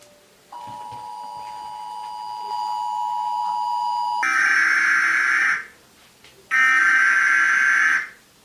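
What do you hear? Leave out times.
Emergency broadcast alert signal: a steady two-note alert tone.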